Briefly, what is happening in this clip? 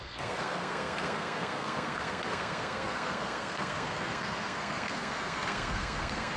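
Steady rushing of a fast Alpine mountain river, with wind buffeting the microphone.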